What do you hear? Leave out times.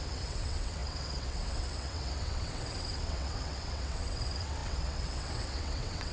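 Chorus of insects in the trees.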